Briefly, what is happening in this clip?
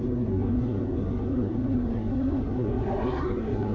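Superbike engine running at a steady cruise with wind rush, heard from on the moving motorcycle.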